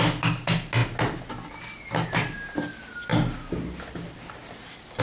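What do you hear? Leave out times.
Wooden rolling pin and dough knocking against a floured stone worktable as puff pastry is handled and rolled.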